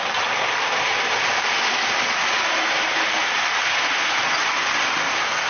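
OO gauge model train, a steam locomotive with a rake of coaches, running past on the layout's track: a steady whirring rush of wheels and motor that swells as the train passes closest and eases slightly near the end.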